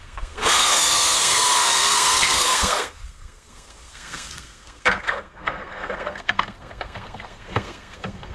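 Husqvarna 542i XP battery chainsaw run at full speed for about two seconds, a high whine over chain noise that drops in pitch and cuts off suddenly. After it, branches rustle and a few sharp cracks sound.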